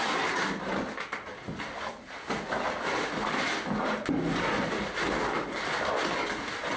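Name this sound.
shovel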